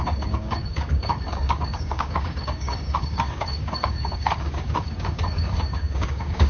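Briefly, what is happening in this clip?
Carriage horse's hooves clip-clopping steadily on the road, a continuous run of short knocks over a steady low rumble.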